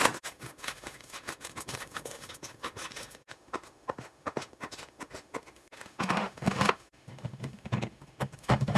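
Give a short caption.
Hands handling grocery packaging: cardboard multipacks of juice drinks and fruit pouches being opened and rustled, and items set down in fridge shelves and plastic bins, giving many small clicks and taps.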